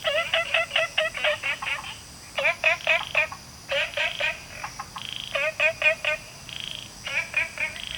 青蛙阿婆家, Taomi Ln., Puli Township - Different kinds of frogs chirping
Frog chirping, Many species of frogs, Insect sounds
Zoom H2n MS+XY
11 August 2015, ~21:00